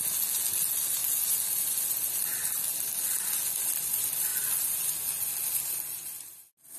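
Athalakkai (Momordica cymbalaria) pieces sizzling as they fry in oil in a pan, a steady hiss. The sound drops out briefly near the end.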